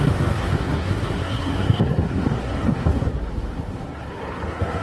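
Diesel vehicle engine running with a steady low hum, easing off a little about three seconds in.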